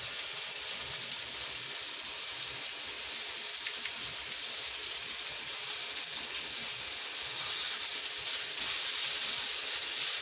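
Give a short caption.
Pork cubes sizzling in tomato paste and tomato sauce in a nonstick wok, stirred with a wooden spatula, as the sauce cooks down before water is added.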